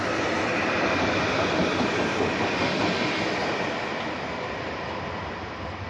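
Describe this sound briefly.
A Long Island Rail Road electric commuter train passes close by on the rails.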